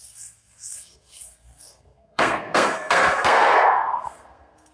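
A blackboard duster wiped across a chalkboard in quick hissing strokes, about two a second. About halfway through come three or four loud knocks, then about a second of loud harsh noise that fades away.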